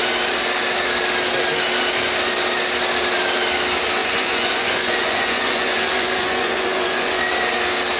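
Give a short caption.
Long-handled drywall pole sander sanding popcorn texture off a ceiling, with a shop vacuum pulling the dust through its hose, both running steadily. A steady hum sits under a whine that slowly rises and falls as the sanding head works.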